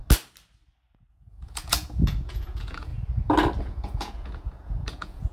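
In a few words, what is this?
rifle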